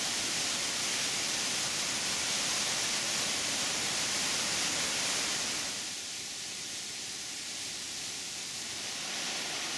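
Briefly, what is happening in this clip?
Iguazú Falls: the steady roar of large waterfalls and fast water pouring over the brink.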